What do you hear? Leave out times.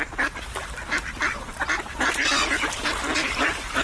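Ducks quacking continuously, with many calls overlapping.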